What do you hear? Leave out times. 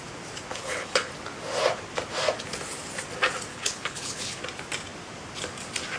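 Printer paper being folded and creased by hand on a tabletop.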